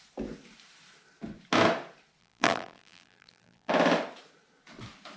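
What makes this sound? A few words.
footsteps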